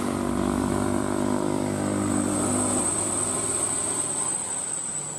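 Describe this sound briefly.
Trucks passing close on a rain-soaked road: an engine running as it goes by and tyres hissing through the water on the tarmac.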